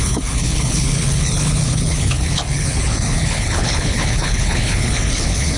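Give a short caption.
Car engine idling steadily under an open bonnet while its air-conditioning system is being recharged with refrigerant through manifold-gauge hoses, with a steady rushing hiss over the low engine rumble and a few light clicks.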